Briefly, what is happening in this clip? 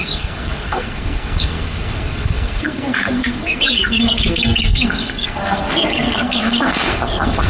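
Hens and young chickens clucking and calling.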